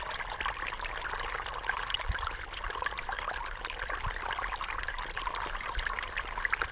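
Small stream trickling and pouring over rocks, its current running into and around a cloth bag of acorn flour wedged between the stones. A steady, even water sound.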